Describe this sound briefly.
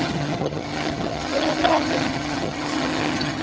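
Voices talking at a distance over wind buffeting the microphone.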